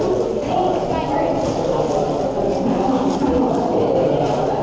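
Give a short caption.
Rapid, irregular clicking and clacking of a magnetic 7x7 speedcube's layers being turned by hand during a timed solve, over a steady murmur of background crowd chatter.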